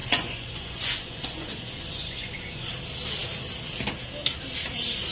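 Long iron ladle stirring milk in a large iron karahi, scraping the pan and knocking against it in a few sharp metal clinks, while the milk is split with tartaric acid to turn it grainy.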